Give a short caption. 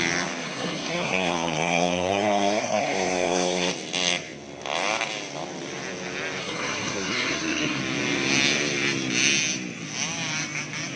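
Several motocross bikes racing around a dirt grasstrack, their engines repeatedly revving up and dropping back in pitch as they accelerate and shift.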